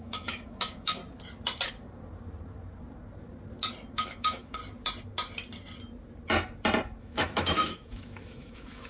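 A spoon clinking against a bowl again and again, in irregular clusters of sharp ringing taps while the marinade is mixed, the loudest taps coming about six to seven seconds in.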